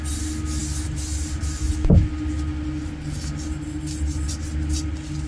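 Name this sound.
hum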